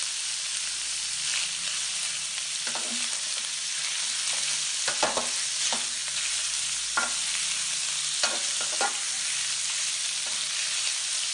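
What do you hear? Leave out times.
Sliced cow tongue, shallots and chillies stir-frying in a metal wok: a steady sizzle.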